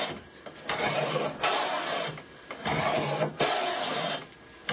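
Hand plane pushed along a wooden frame piece in repeated strokes, each a shaving cut lasting under a second with short pauses between. The stock is being planed flat and true by hand.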